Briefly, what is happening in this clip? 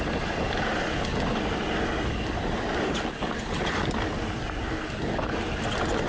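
Wind rushing over the camera microphone and knobby tyres rolling over rocky dirt on a fast YT Decoy mountain-bike descent, with the bike rattling and knocking over rocks and roots.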